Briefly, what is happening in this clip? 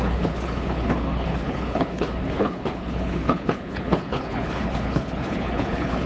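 Teak-bodied vintage passenger coaches rolling past at a steady speed. Their steel wheels make a continuous rumble, with many sharp clicks and knocks from the track.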